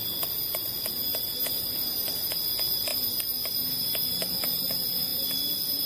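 A bamboo skewer punching holes in a plastic bag of soft fish bait: a quick series of small clicks or pops, about three a second, that stops near the end. A steady high-pitched drone runs underneath.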